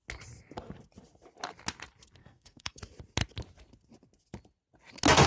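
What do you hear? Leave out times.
Handling noise from the camera being picked up and covered: a quick, uneven run of clicks and knocks.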